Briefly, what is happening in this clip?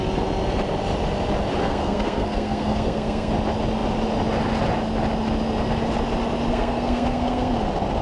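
Honda CB600F Hornet's inline-four engine accelerating through the gears: its pitch climbs.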